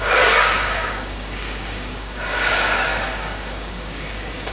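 A woman breathing audibly and calmly while holding an abdominal Pilates hold: two soft breaths, one just after the start and one about two and a half seconds in.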